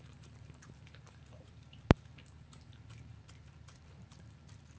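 A dog chewing sticky rice: faint scattered wet mouth clicks over a low steady hum, with one sharp, loud click about two seconds in.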